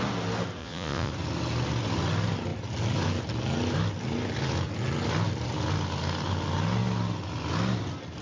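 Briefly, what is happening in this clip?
Mega mud truck's engine revving up and down hard, its pitch rising and falling over and over, with tyres churning through mud.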